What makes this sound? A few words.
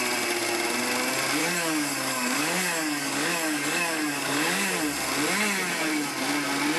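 kart engine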